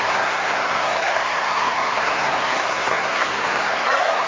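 Tennis crowd applauding the end of the match, steady clapping with a few voices calling out over it.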